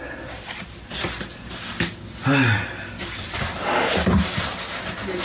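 Cardboard cases of bath tissue being handled and shifted: a few faint taps, a short bump about two seconds in, then scraping, rustling cardboard with soft thumps building over the last couple of seconds.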